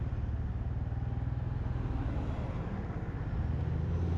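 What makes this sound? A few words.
vehicle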